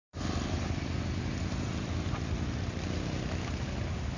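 City street traffic: a steady low rumble of cars and motorcycles running past, cut off by a moment of silence right at the start.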